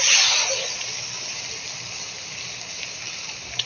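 Mustard-marinated fish fillets sizzling on a hot steel griddle plate: a loud surge of sizzle in the first second as a wet fillet goes down, then a steady sizzle, with a single short click near the end.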